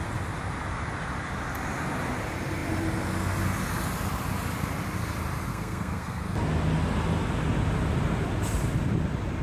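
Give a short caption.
Road traffic: motor vehicles passing with a steady engine hum.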